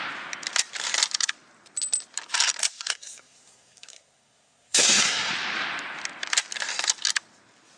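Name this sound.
rifle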